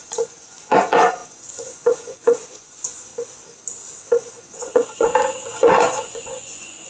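Hand mixing and kneading flour and water into a stiff dough in a stainless steel bowl: scattered soft knocks and taps against the bowl. The loudest are two knocks about half a second in and another about five and a half seconds in.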